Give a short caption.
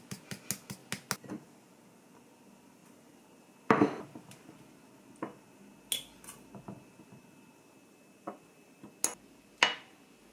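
A utensil clinking against a ringing bowl.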